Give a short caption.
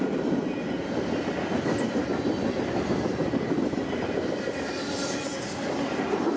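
Freight cars of a manifest train rolling past close by: steel wheels clacking over the rail joints in a loud, steady rumble, with thin squealing tones from the wheels on the rails.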